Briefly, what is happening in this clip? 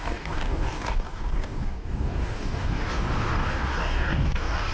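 Wind buffeting the microphone and mountain-bike tyres rolling fast over a loose chalk-and-flint track, with scattered stone clicks and rattles.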